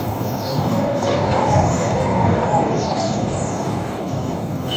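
Outdoor forest ambience: a steady background hiss with scattered faint bird chirps and, in the first few seconds, a faint distant low call that rises and falls.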